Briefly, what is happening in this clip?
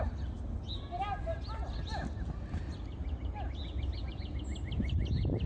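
Birds calling outdoors: scattered short chirps.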